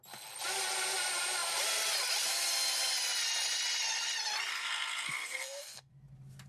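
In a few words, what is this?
cordless drill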